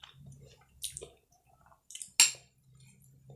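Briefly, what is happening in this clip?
A metal spoon clinks and scrapes against a ceramic plate of fried noodles and cucumber.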